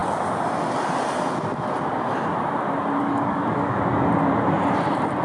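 Douglas DC-3's twin radial piston engines running, heard from a distance as a steady rumble. A faint hum comes in past the middle, and the sound swells slightly near the end.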